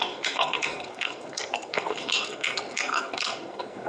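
A man chewing a mouthful of spicy tteokbokki rice cakes into a clip-on chest microphone. The chewing gives an irregular run of short mouth clicks and smacks, a few each second.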